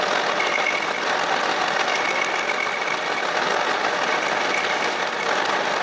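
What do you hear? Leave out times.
Metal lathe running, its boring bar cutting inside the jaws of a small lathe chuck to true up the worn jaws.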